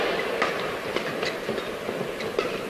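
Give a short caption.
Crowd murmur dying away.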